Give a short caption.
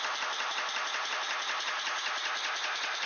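1880 Allen portable pneumatic riveter hammering rapidly on a red-hot 3/4-inch rivet to form its head on a boiler smokebox seam, a fast, even rattle of blows.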